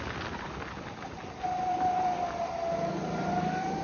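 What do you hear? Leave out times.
Petrol rental go-kart engine heard from the driver's seat, revving up along the straights and dropping in pitch when lifting off for the corners, over and over through the lap.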